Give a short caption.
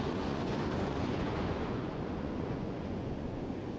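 Ocean surf breaking and washing on a sandy beach, a steady rush that swells as bigger waves come in, with wind buffeting the microphone.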